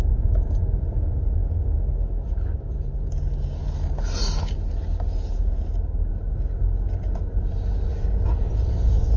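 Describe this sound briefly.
Steady low rumble inside a car cabin.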